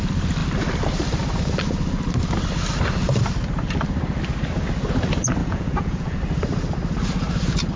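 Yamaha 25 hp outboard motor idling with a steady low rumble, with a few short sharp clicks and knocks from handling the catch on the boat.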